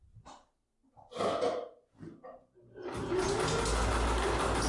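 Domestic electric sewing machine starting about three seconds in and then running steadily at an even, fast stitching rhythm, sewing a seam across the boxed corner of a fabric bag.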